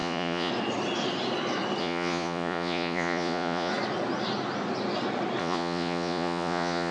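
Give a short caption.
Outdoor birdsong: many birds chirping busily over steady background noise.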